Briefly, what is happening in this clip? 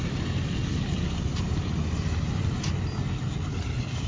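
Outdoor ambience: a steady low rumble throughout, with indistinct voices of people nearby.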